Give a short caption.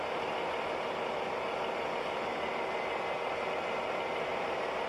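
Diesel engine of an HB-E300 series hybrid railcar running steadily: a constant engine drone with a steady hum.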